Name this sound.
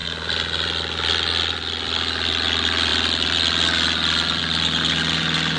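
airplane engine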